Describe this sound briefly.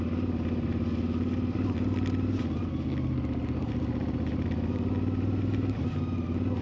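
CFMoto 450 MT's 449 cc parallel-twin engine running at a steady, even speed while under way, with scattered light clicks over it.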